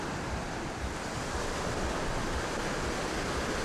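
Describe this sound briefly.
Small Black Sea waves breaking and washing up a sandy beach: a steady rush of surf that swells a little a few times.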